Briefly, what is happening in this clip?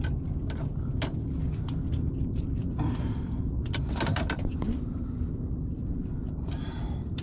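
Hands working a catfish and gear in a landing net on a fiberglass boat deck: scattered clicks, knocks and rattles.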